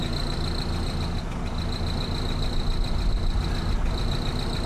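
A 1961 Jeep CJ-5's engine idling steadily, heard close to the front wheel, with a thin, steady high-pitched whine over it that drops out briefly twice.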